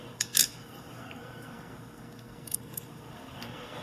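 Small metal clicks of steel tweezers handling tumbler pins and a brass lock plug during repinning: two sharp clicks about half a second in, then a few fainter ticks near the three-second mark, over a faint steady hum.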